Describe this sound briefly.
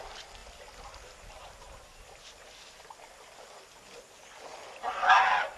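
Elephant herd drinking at a waterhole's edge: water sloshing and splashing under their trunks, with a low wind rumble on the microphone.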